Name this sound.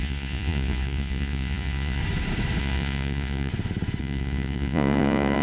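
machine gun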